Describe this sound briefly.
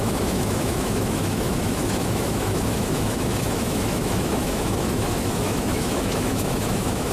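Heavy rain falling steadily on a courtyard and trees: an even, unbroken hiss.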